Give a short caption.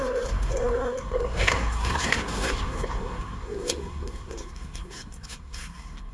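A mason's trowel spreading and smoothing wet latex-modified cement mortar over a patch of floor, in scattered scraping strokes.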